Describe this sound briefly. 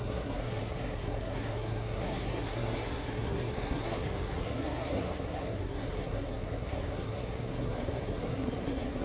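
Motorcycle engine running steadily at a constant, even pitch while riding a rough dirt road, heard from a helmet-mounted camera, with steady road and wind noise.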